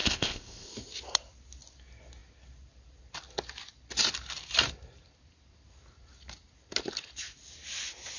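Wooden branches scraping and knocking against each other and the stones as they are pushed into a smouldering campfire, with scattered short cracks and rustles at irregular moments.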